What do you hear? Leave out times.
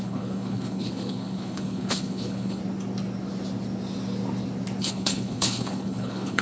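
Crab legs being cracked and picked apart by gloved hands: short, scattered shell cracks and clicks, about eight in all, over a steady low hum.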